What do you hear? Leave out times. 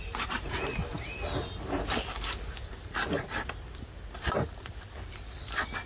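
Firewood being chopped and split: irregular sharp wooden knocks and cracks.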